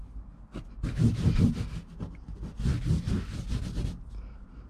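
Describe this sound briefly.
Hand rubbing and pressing on anthracite four-way stretch carpet glued over a plywood lining panel, in a few irregular rubbing strokes.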